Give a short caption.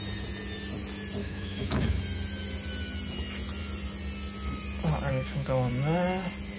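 A washing machine winding down from a spin: its motor whine falls steadily in pitch and fades away. Scattered clicks and knocks of plastic pipe and fittings being handled.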